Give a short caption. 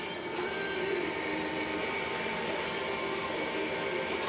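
Dahlstrom single tangent bender running while it forms a roll-formed HVAC filter frame.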